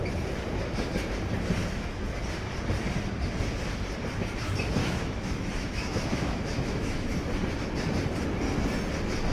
Mediapark, Köln - pedestrian bridge, trains, night ambience
Köln, Mediapark, pedestrian bridge, busy train traffic here all day and night
(Sony PCM D50, Primo EM172)